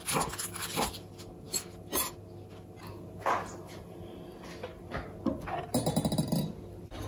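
Kitchen knife chopping silverbeet on a wooden cutting board: a few sharp chops, about two a second at first, then sparser. About six and a half seconds in, a brief rapid rattle gives way to the steady low hiss of water boiling in a steel pot on a gas stove.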